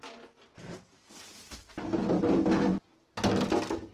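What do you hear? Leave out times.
Dry rat's-nest debris of sticks and leaves rustling and crunching as it is handled and dumped, in several loud bursts, with knocks from a plastic tub being set down.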